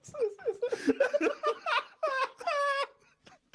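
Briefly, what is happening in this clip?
People laughing hard in repeated fits, with short rustling noises between the bursts.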